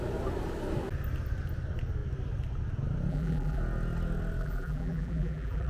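Steady low rumble of motor traffic, with an engine passing close about two and a half seconds in, its pitch rising and then holding for a couple of seconds before fading.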